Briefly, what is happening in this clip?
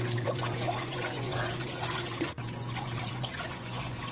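Giantex/Costway mini twin-tub washing machine's wash motor running with a steady hum as the pulsator churns clothes in soapy rinse water, the water sloshing and splashing.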